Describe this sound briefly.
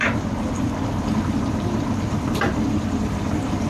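Kitchen cooking sounds: a steady rushing noise, like something on the stove.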